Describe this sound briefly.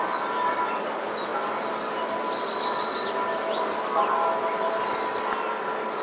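Quick series of high bird-like chirps over a steady background drone with several held tones.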